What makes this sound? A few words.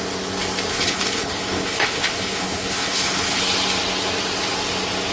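frying pan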